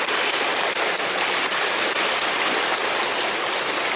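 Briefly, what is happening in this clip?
Steady rush of a river flowing over a gravel bed.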